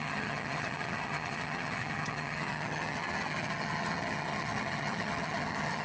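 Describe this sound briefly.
Propane weed-burner torch burning steadily: a loud, continuous rush of flame as it scorches grass and weeds.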